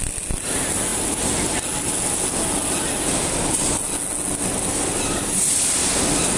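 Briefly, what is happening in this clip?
Wire-fed (MIG) arc welding: the robot's welding arc and a hand welder's arc hissing and crackling.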